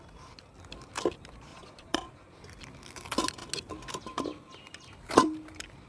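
Ripe palmyra palm fruit being peeled by hand, its tough skin and cap cracking and tearing away in about seven short, sharp snaps, the loudest a little before the end.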